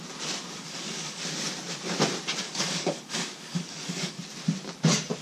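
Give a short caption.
Irregular rustling, scraping and knocking as a heavy 12-inch benchtop disc sander is lifted out of its box and set down.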